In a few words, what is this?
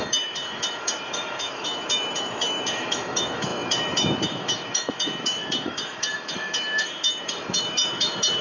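crossing bell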